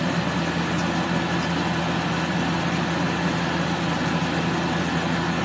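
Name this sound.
machine hum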